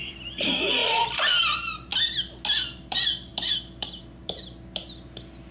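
A woman laughing hard in a run of about a dozen short, high-pitched, wheezy bursts that come closer together and grow fainter, dying away about four and a half seconds in.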